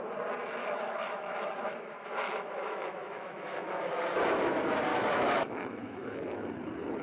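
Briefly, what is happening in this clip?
F-16 fighter jet's engine during a display flight.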